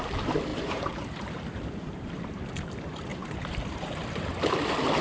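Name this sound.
water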